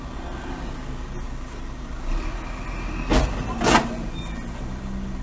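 A car engine idling with a steady low hum, recorded from inside the stopped car. A little past halfway through come two short, sharp, loud noises about half a second apart, the second the louder.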